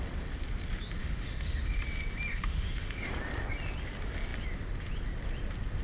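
Mountain bike rolling along a dirt path, a steady low rumble of tyres and wind on the microphone with a few faint rattling clicks, while small birds chirp and whistle in short rising and falling calls.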